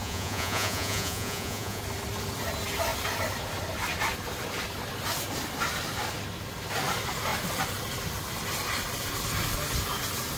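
Water jet spraying onto a motorbike being washed: a steady hiss that dips briefly in the middle.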